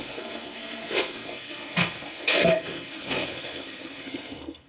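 Kitchen tap running into a sink, with several sharp clanks of kitchenware about one, two and two and a half seconds in; the water shuts off just before the end.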